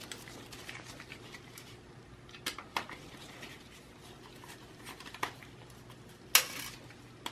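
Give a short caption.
Phillips screwdriver and small screws clicking and clinking against a 3.5-inch hard drive and the steel drive cage of a Dell PowerEdge T310 server as the drive is unscrewed and lifted out.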